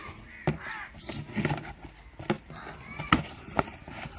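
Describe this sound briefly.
Cardboard shipping box being opened by hand: packing tape pulled from the seam and the flaps handled, giving a string of sharp clicks, taps and scrapes. Crows cawing in the background.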